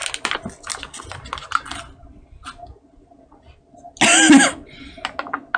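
Crinkling and crackling of a plastic MRE pouch being handled and torn open, a quick run of small crackles that dies down, then one short loud cough about four and a half seconds in, followed by a few more crinkles.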